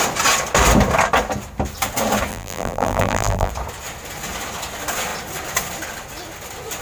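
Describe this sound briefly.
Racing pigeons cooing in a loft.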